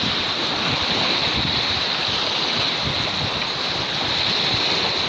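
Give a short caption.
Sea waves washing on a sandy beach in a steady hiss, with wind gusting on the microphone.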